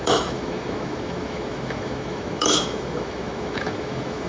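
Metal spoon clinking against a canning funnel on a glass quart jar as diced celery is spooned in: two short, sharp clinks about two seconds apart, the second ringing briefly.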